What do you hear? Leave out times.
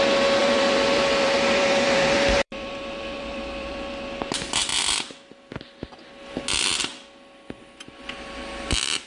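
Wire-feed (MIG) welder arc crackling as a small steel web is welded onto a brake pedal.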